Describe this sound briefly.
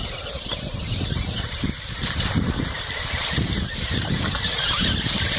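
RC Clodbuster monster truck driving through mud.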